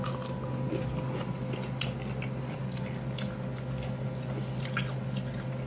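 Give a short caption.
Biting into a kosher dill pickle and chewing it, with scattered crisp crunches.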